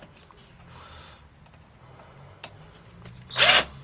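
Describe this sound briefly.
Cordless battery drill drilling through a hole: a short blip.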